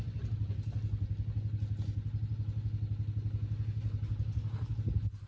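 An engine running steadily at idle with a fast, even low throb, dropping away suddenly about four and a half seconds in.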